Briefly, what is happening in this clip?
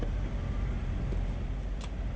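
Diesel truck engine idling steadily, with a few sharp metallic clicks scattered through.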